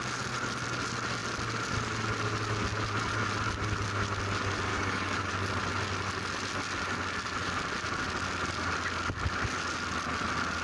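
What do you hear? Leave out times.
Formula RP1 single-seater race car's engine running on track, heard from the open cockpit, its pitch slowly rising and falling as the car is driven.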